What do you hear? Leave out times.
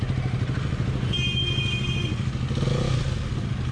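KTM Duke's single-cylinder engine idling steadily through a freshly fitted aftermarket exhaust, with no revving.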